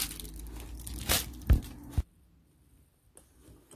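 Crinkling and rustling of a thin white wrapper being pulled off a handbag's leather tassel, with two sharper rustles about one and a half seconds in. The sound cuts off suddenly a little after two seconds, with only faint handling near the end.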